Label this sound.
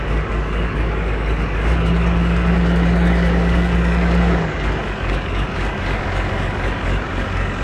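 engine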